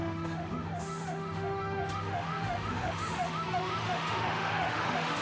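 Police car siren wailing fast, its pitch rising and falling about three times a second. Near the end it fades under a building rush of noise as the car pulls up.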